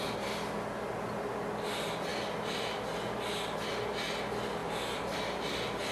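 Quick breathing through the nose, one nostril held closed by the fingers in alternate-nostril breathing, short hissing breaths about two a second with a brief pause early on.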